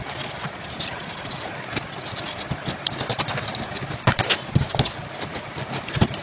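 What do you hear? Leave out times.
Rubber shoe soles and small objects being handled on a workbench: scattered light taps and knocks.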